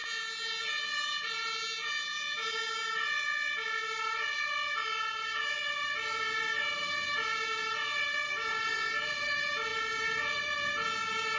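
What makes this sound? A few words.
fire engine siren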